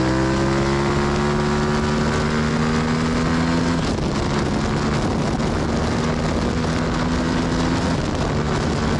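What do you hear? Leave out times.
Honda Hornet 600's inline-four engine pulling hard on track, heard from an onboard camera with loud wind rush.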